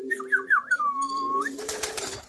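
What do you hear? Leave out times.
Domestic pigeons cooing, a repeated coo that rises and falls.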